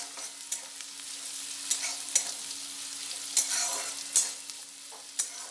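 Chopped onions sizzling in mustard oil in a metal kadai, stirred with a flat spatula that scrapes and knocks against the pan about once a second.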